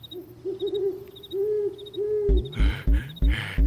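An owl hooting, a run of short hoots. About two and a half seconds in, a steady low thumping beat starts, about three beats a second, each with a hiss.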